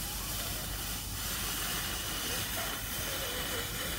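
A man breathing out slowly and steadily, a long faint hiss of air, as in a vital-capacity test where the whole breath is let out slowly rather than forced fast.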